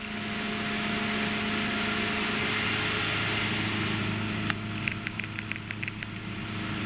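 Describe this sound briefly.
Small bush plane's piston engine and propeller droning steadily, heard from inside the cabin in flight.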